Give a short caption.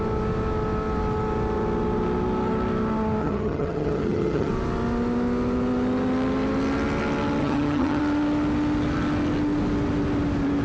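Sportbike engine running at high, fairly steady revs, its pitch slowly rising and falling several times as the throttle is rolled on and off, with heavy wind noise on the microphone.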